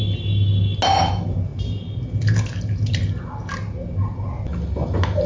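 Water dripping and trickling through the cloth as cold water is worked into crumbly chhena with a spoon, with small scraping clicks from the spoon. One sharp knock about half a second in.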